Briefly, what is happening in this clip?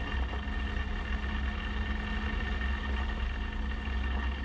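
Motorcycle engine running steadily on the move, under a heavy low rumble of wind on a bike-mounted microphone.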